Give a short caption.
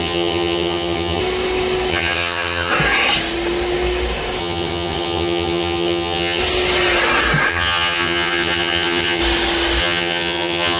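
Kärcher Puzzi 10/1 spray extractor's suction motor running steadily.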